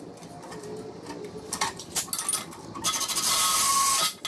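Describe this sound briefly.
A ratchet clicking in bursts while bolts are run in to fasten a bellhousing to a Ford 302 V8 block, with clanks of metal tools and parts.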